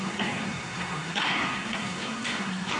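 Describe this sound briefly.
Scattered small metallic clicks and clinks of nuts and bolts being handled and fitted by hand into a steel truck chassis rail, over a steady low hum.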